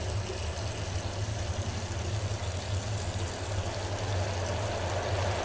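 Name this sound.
tap water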